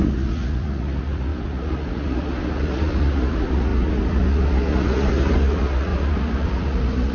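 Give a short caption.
City street traffic: motor vehicles running and passing close by, with engine tones that rise and fall.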